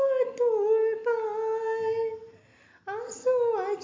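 A woman singing unaccompanied, carrying the tune in long wordless held notes that glide between pitches; the voice stops a little past two seconds in and picks up the next phrase near three seconds.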